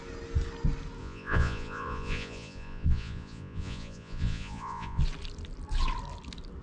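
Raw chicken pieces squelching and slapping as a bare hand mixes them with salt and chilli powder on a steel plate, in irregular wet squishes and small knocks.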